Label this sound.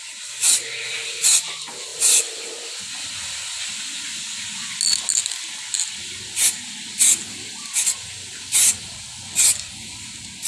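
sprayer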